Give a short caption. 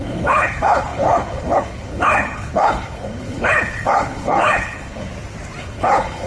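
A dog barking repeatedly, short barks in runs of two or three with brief pauses between.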